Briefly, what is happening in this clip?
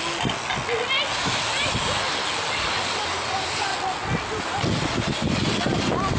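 A BMX bike riding a concrete skatepark bowl: tyres rolling over a steady rushing background, with scattered sharp knocks from landings and pedal or peg strikes. Voices are heard briefly now and then.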